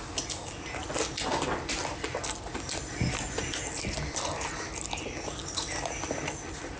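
Close-up mouth sounds of a person biting into and chewing a spicy chicken sandwich on a soft bun: a run of small wet clicks and smacks, with one sharper click about two and a half seconds in.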